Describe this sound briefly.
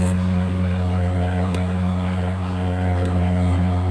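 Rice combine harvester's engine running steadily in the field, a continuous low drone.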